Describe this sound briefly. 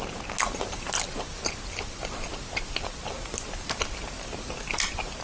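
A person chewing a mouthful of gochujang-seasoned dried shredded squid, with scattered sharp wet mouth clicks and smacks.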